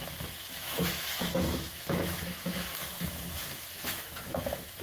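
Wooden spatula stirring chicken wings through a thick sauce in a hot coated frying pan, the sauce sizzling, with irregular light knocks and scrapes of the spatula against the pan.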